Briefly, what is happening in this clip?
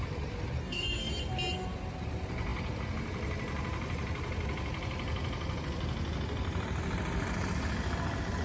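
Steady road traffic noise.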